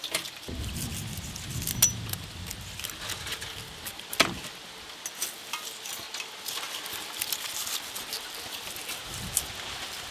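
A steel knife cutting and scraping through the hard, charred crust of a whole spit-roasted beef: scattered clicks and crackles, with one sharp click about four seconds in. A low rumble runs for a couple of seconds near the start.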